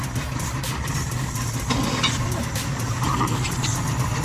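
Yamaha 200 outboard motors running with a steady low hum, just after starting up.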